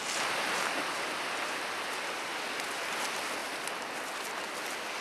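Steady wash of ocean surf, swelling slightly about half a second in.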